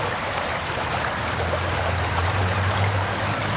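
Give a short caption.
Shallow stream rapids rushing steadily over rocks.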